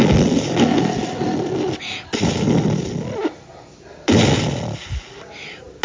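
A person's voice making rough, rumbling mouth noises that imitate a truck engine, in about four bursts with short pauses between them.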